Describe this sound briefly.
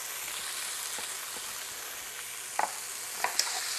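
Sliced bell peppers and onions sizzling in oil in a skillet over medium-high heat, charring.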